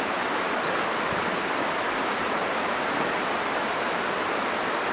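Shallow creek running over a gravel and cobble bed: a steady rushing of water. Near the end it gives way abruptly to light footsteps on a forest path.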